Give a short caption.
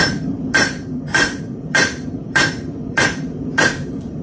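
Hand hammer forging a red-hot steel bar on the anvil horn.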